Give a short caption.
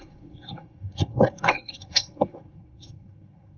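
Hands working on a steel computer case.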